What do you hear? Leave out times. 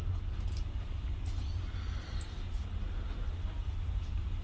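Steady low background rumble, with faint rustles and light ticks of fabric and paper being handled as a needle and thread are worked through a fabric journal page.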